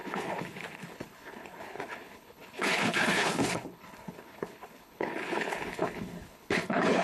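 Hand shovel scooping garden soil from a wheelbarrow and tipping it into a plastic pot: about four gritty scrape-and-pour bursts, most starting with a sharp knock of the shovel.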